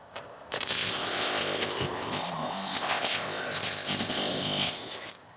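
Cordless electric string trimmer switched on about a second in, its motor running with a steady high buzz as the line spins through low weeds, then winding down with falling pitch about four seconds later.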